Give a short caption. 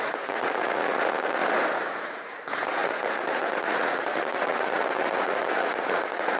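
Fireworks display: a dense, continuous barrage of crackling and popping bursts.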